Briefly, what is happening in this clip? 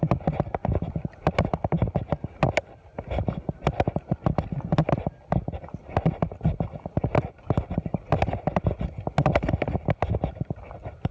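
Footsteps walking along a dirt path.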